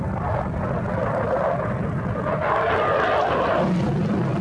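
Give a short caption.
Fighter jet engines roaring as the jets fly past.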